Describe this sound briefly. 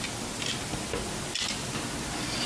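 Irregular sharp clicks and taps of a knife tip pressing through croissant dough onto the stainless steel worktop beneath, along with a ruler being set down and shifted on the steel.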